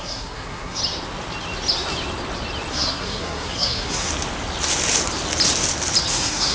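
Outdoor lakeside ambience: small birds chirping in short high notes about once or twice a second over a steady low background noise, with a high hiss joining about five seconds in.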